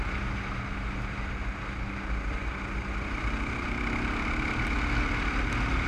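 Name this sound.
motorcycle engine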